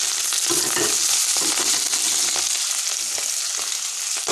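Freshly added shredded cabbage sizzling steadily in hot oil in a frying pan.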